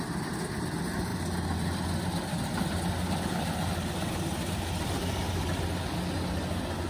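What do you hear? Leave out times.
Kubota DC-93 rice combine harvester's diesel engine running steadily under load as it cuts and threshes rice, a constant low drone with the clatter of the harvesting machinery over it.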